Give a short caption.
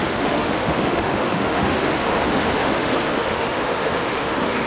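Fast-flowing water rushing steadily through a narrow concrete channel.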